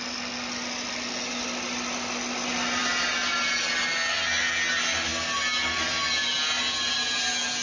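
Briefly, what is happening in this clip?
Handheld angle grinder grinding the steel of a vehicle frame.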